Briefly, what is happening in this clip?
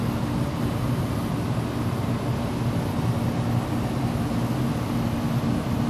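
A furnace blower running with a steady low hum and a constant rush of air.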